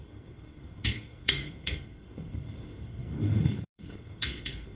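A metal utensil clinking against the side of a stainless steel stockpot while cooked meat is fished out of the broth: three sharp clinks about a second in, then two more near the end.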